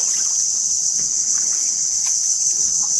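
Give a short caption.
Steady high-pitched insect buzzing, with faint drips and splashes from a kayak paddle dipping in the water now and then.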